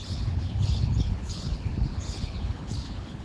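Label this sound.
bird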